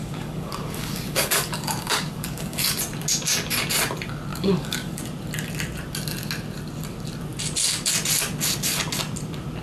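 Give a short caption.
Close-up chewing on a curry turkey wing bone: scattered short, wet crunches and smacks.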